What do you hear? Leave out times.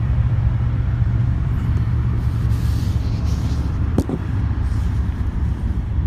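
Steady low hum of the Toyota Tundra pickup idling, heard inside the cab.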